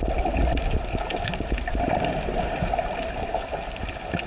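Underwater sound picked up through a GoPro's waterproof housing: a muffled rumble of moving water with many scattered clicks and crackles.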